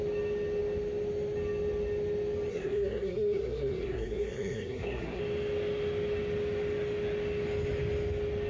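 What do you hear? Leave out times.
Santa Fe 2926, a 4-8-4 steam locomotive, running with a steady whine and a low rumble, and a faint repeating ring above it.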